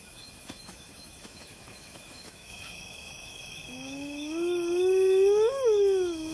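A spotted hyena's whoop: one long call starting about three and a half seconds in, rising slowly in pitch, peaking and then dropping again.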